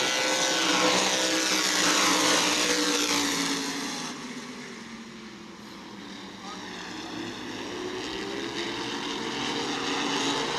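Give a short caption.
A pack of open-wheel modified race cars running at racing speed around a short oval, their engine note swelling and fading with each lap.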